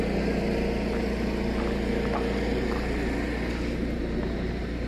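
A steady low mechanical hum, even in level, with faint distant sounds like voices mixed in.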